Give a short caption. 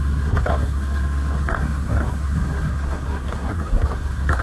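Scattered knocks, scuffs and rattles of a firefighter's boots and gear as he climbs off an aerial ladder onto a flat roof, over a steady low drone.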